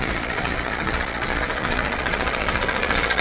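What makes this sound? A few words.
tractor engine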